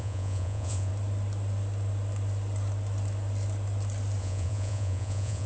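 A steady low hum throughout, with a few faint clicks from the flowers and scissors being handled.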